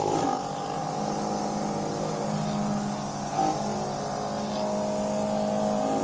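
Pressure washer running steadily, spraying through a rotary surface-cleaner attachment onto wooden deck boards. A brief louder rush of spray comes right at the start.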